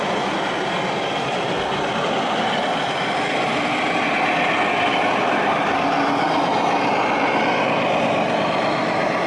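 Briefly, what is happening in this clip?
Radio-controlled Scania model truck driving with its sound module playing a diesel truck engine, heard over a steady hall din.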